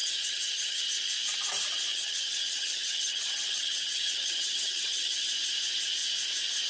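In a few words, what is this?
insects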